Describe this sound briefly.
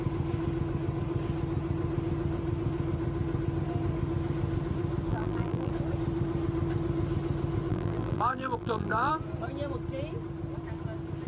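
A small boat engine idling close by: a steady, fast-firing drone with a strong steady hum.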